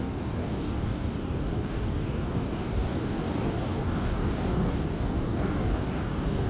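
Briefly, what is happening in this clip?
Wind rumbling across an action camera's microphone over surf breaking on rocks, a steady loud roar.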